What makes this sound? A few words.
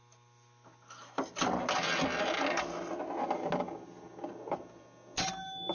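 pinball machine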